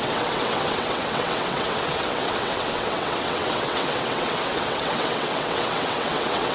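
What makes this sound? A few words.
rain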